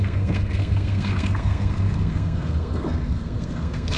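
Water from a garden hose running into a plastic bucket over a steady low hum. Near the end, water pours and splashes heavily off a soaked deck brush.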